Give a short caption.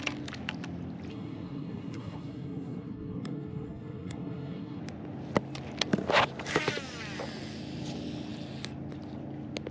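A small motor running with a steady hum.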